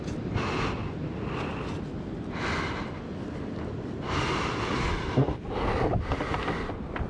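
Ocean surf and wind on the microphone as a steady wash, broken by several short swells of rustling and a few sharp knocks close to the microphone from the surfboard and its leash being handled.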